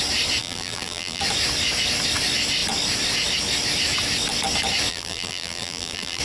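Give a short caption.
Steady high-pitched chorus of night insects such as crickets, trilling without a break. It is crossed by a few short clicks.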